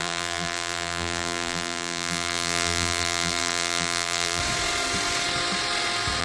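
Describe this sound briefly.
Electric hand drill running steadily and, through a belt, spinning a small grinding stone against the point of a rotating lathe live center: a continuous motor whine with the hiss of the stone grinding the center's damaged tip back to a true point.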